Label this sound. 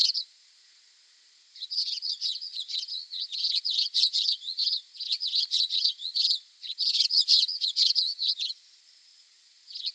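bird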